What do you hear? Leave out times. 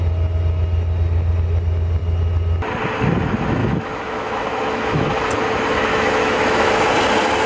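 SNCF CC 72100-class diesel locomotive moving slowly along a station platform, its engine a steady deep drone with a held higher whine above.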